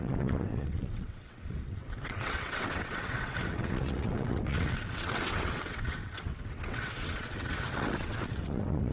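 Wind buffeting the microphone with a steady heavy rumble, while skis scrape and hiss over the snow in several bursts as the skier carves turns downhill.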